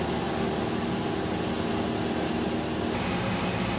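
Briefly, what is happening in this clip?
Cessna 172 Skyhawk's piston engine and propeller droning steadily in cruise, heard from inside the cockpit.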